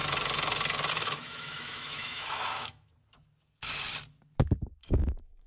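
Cordless impact wrench hammering a suspension bolt loose for about a second and a half, then spinning more freely and quietly as the bolt backs out, stopping about two and a half seconds in. A short burst of the tool near four seconds, then two heavy knocks.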